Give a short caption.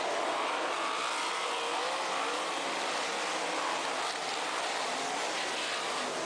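A field of 360 winged sprint cars racing on a dirt oval, their V8 engines running loud and continuous as the pack circulates, many engine pitches rising and falling over one another.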